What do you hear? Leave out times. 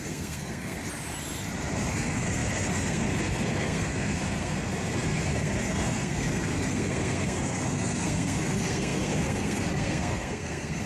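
Florida East Coast Railway freight train's open-top hopper cars rolling past on the rails.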